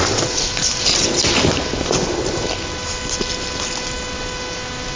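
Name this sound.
footsteps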